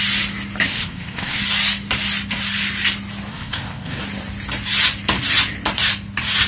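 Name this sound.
ski brush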